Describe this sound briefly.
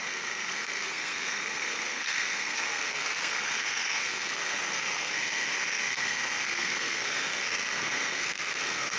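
Replica of the Adler, Germany's first steam locomotive, rolling slowly past: a steady steam hiss that slowly grows louder, with several sharp clicks from the running gear on the track.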